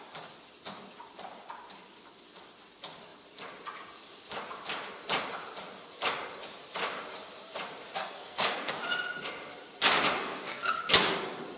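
Hands slapping the belt of a running treadmill during a handstand walk: a string of irregular smacks that grow louder, ending in a louder clatter and thud near the end as the person tumbles off the back onto the floor.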